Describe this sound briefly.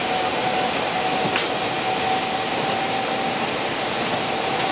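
Cabin running sound of a KiHa 40 diesel railcar with its N-DMF13HZI diesel engine: a steady rumble and rush of the car under way, with a steady high whine over it. A few sharp clicks come through.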